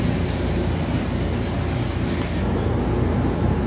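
Steady room noise: a low hum with an even hiss and no distinct events, the highest part of the hiss dropping away about two-thirds of the way through.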